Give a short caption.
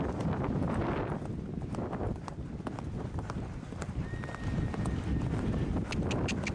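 Hoofbeats of a horse galloping across grass on a cross-country course, heard from the rider's helmet, in a quick steady rhythm over a rumble of wind on the microphone.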